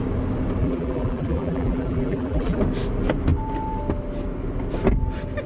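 Steady low rumble of a car cabin with the engine running. A few short sharp sounds and brief tones come in the second half.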